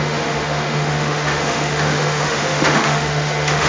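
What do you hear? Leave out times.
Brother HL-L2405W laser printer printing a page: a steady hum from its running motors.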